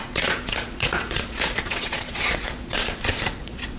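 Deck of Archangel Power Tarot cards being shuffled in the hands: a run of light, irregular card clicks.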